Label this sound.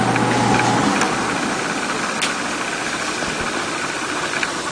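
machine hum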